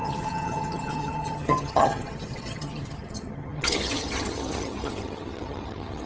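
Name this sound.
liquid pouring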